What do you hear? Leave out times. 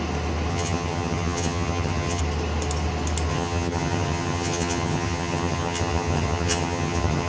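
Irregular light clicks of a computer mouse's buttons, some in quick pairs, over the steady low hum and hiss of a running PC.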